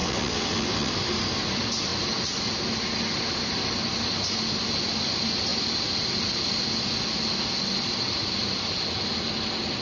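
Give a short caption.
Steady running noise of glass-processing machinery.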